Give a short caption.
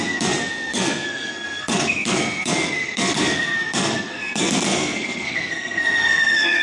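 Fireworks barrage: a fast, irregular string of sharp bangs and crackles.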